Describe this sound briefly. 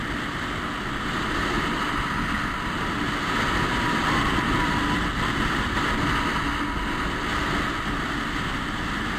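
Wind rushing over the microphone and road noise from a scooter riding along a street, with a faint steady whine.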